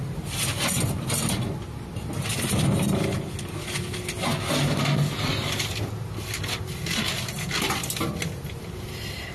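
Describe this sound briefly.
Light scraping, clinking and knocking of a small scoop clearing ash and charred wood out of a sheet-metal wood stove into a basin.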